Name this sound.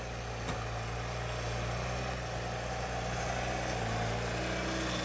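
car engine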